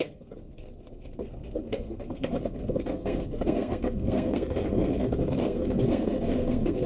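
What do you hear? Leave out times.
An ASK-21 glider on its aerotow take-off roll across grass. A few knocks and rattles come first.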